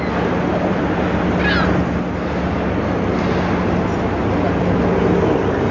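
Passing chemical tanker's machinery running with a steady low hum, over steady water and wind noise. A short high chirp sounds about two seconds in.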